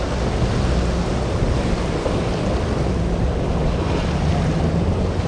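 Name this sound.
motorboat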